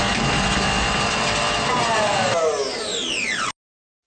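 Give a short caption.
A motor vehicle engine sound: a sudden low thump opens it.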